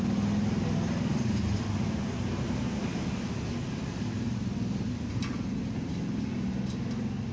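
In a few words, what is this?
vehicle engine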